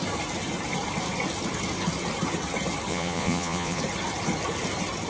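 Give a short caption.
Steady rush of running water from an aquarium filter or pump, with a couple of small ticks.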